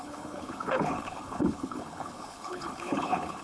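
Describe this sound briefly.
Kayak paddles dipping and splashing in a flowing, rippling stream: irregular paddle strokes over running water.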